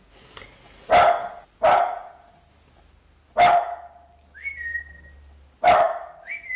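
Pet dog barking, four sharp loud barks a second or two apart, with two short high whistle-like tones between the later barks.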